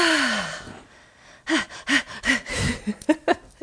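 A woman's long breathy sigh of relief, falling in pitch, at the start. It is followed by a few short murmured vocal sounds and some soft clicks.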